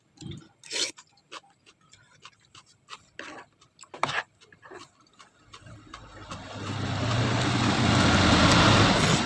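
Scattered clicks and taps of a metal spoon and plastic fork working in a plastic bowl of chicken noodles, then a long, loud slurp of noodles and broth from the spoon lasting about four seconds near the end.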